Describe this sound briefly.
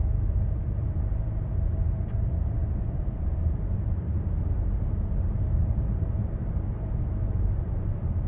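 Cabin driving noise of a Hyundai Staria Lounge 2.2 diesel minivan cruising on a motorway: a steady low rumble that stays even throughout.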